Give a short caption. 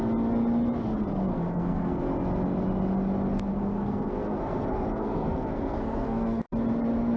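Honda Civic's D16Z6 1.6-litre SOHC VTEC four-cylinder engine running hard on track, heard from inside the cabin over road and tyre noise.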